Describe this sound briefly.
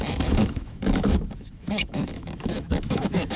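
Wind rumbling on the microphone.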